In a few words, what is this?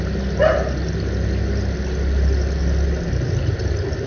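running water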